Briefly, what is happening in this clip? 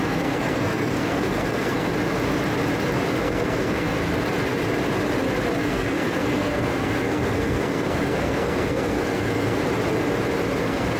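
High-speed needle loom weaving narrow tape, running with a loud, steady, dense mechanical clatter and a faint steady high tone.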